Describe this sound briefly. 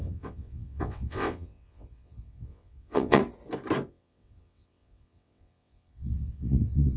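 Dent work on a Volvo V70's front wing: scattered knocks and rumbling noise from metal being levered.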